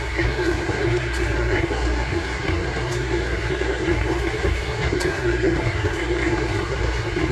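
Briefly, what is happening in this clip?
Sunlu Terminator 3 3D printer running a print: a steady mechanical whir from its motors and fans, with faint small ticks.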